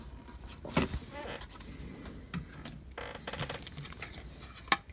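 Plastic model-kit sprues with molded sails being handled and shifted against each other and their plastic bag: scattered light clicks and rustles, with one sharp click near the end.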